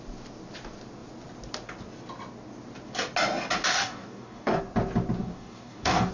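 Wooden kitchen cabinet doors being opened and shut. Two sharp clacks about three and a half seconds in as the doors open, a heavier thump about a second later as they close, and another knock near the end.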